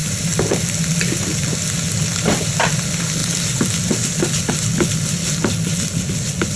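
Sliced onions and capsicum sizzling in a nonstick frying pan while being stirred with a wooden spatula, with short scrapes and taps of the spatula against the pan every second or so.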